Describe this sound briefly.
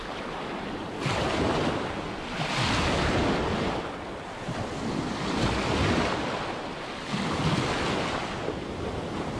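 Rough, wind-driven sea surf washing up on a sandy beach, with wind buffeting the microphone.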